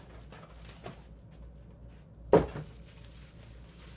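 Cardboard mailer and bubble wrap handled as a vinyl record is slid out, with soft rustling and a small click about a second in, then one sharp knock about two and a half seconds in.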